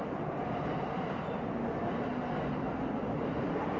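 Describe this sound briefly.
Shonan-Shinjuku Line electric commuter train passing over a level crossing: a steady, even rumble of wheels on rail.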